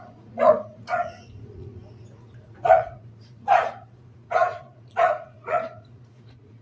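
A dog barking in two bouts: three short barks, a pause of about a second, then five more.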